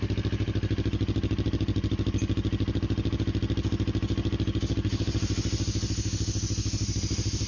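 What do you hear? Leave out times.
CFMoto NK400 parallel-twin engine running through an aftermarket Akrapovič-branded slip-on muffler.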